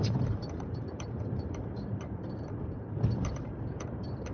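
Car cabin noise while driving: a steady low road and engine rumble with faint irregular light clicks, and brief louder low swells at the start and about three seconds in.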